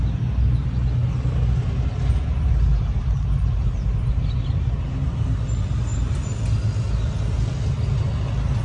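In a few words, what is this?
car engine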